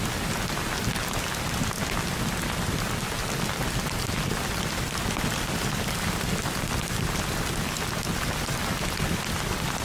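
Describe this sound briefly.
Steady rain ambience mixed with a crackling wood fireplace: an even hiss with scattered sharp pops.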